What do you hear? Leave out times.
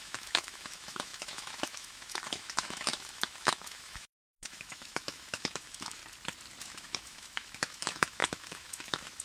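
Rain falling on a tarp shelter: a soft steady hiss under many irregular sharp drip taps.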